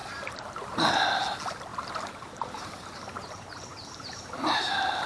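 Water splashing around a hooked walleye thrashing at the surface as it is played to the boat, with two louder splashy bursts, one about half a second in and one near the end.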